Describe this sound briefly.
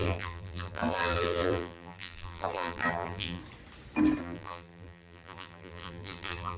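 Metal spoons clinking and scraping against bowls and a pan during a meal, with soup sipped from the spoons in between.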